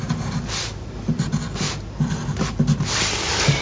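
Pencil writing on a paper worksheet: a run of faint, short scratching strokes.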